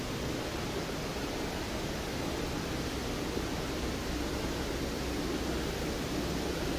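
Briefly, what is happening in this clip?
Water falling down the Dubai Mall's multi-storey indoor waterfall, a tall curtain of water.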